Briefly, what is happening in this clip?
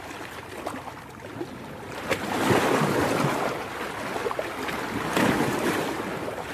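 Ocean surf breaking on a sandy beach.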